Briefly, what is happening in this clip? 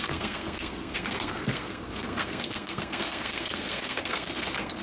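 Clear plastic wrapping around a cardboard figure box crinkling and rustling as hands handle and turn the box, in irregular crackles over a steady low hum.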